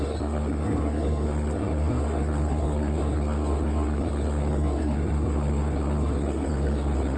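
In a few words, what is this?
washing machine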